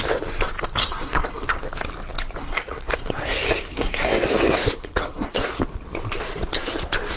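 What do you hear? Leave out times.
Close-miked eating: irregular wet smacking, chewing and sucking clicks of lips and tongue as meat is gnawed off a stewed goat or sheep head.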